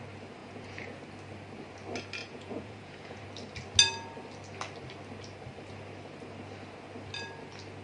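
Ceramic baking dish clinking as it is handled: a few soft touches, then one sharp ringing clink about three and a half seconds in and a fainter one near the end, over a steady low hum.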